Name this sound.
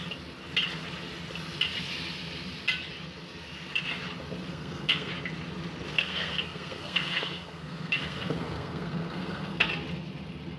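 wok stir-frying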